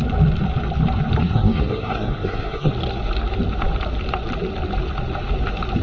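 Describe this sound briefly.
Underwater sound picked up by a diving camera: a dense, muffled low rumble with crackle and bubbling, carrying several faint steady humming tones.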